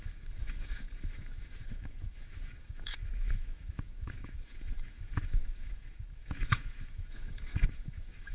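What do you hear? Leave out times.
Skis running through powder snow heard through a body-mounted action camera: a steady rumble of wind and snow on the microphone, with scattered knocks.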